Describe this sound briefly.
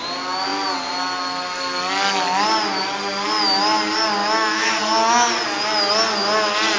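Electric motor and propeller of a small EPP foam RC plane buzzing in flight, the pitch rising and falling continually as the throttle changes and the plane swoops past.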